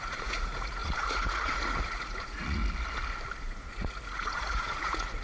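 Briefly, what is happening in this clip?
Sea water sloshing and splashing around an action camera held at the waterline by a swimmer, with a few sharp knocks.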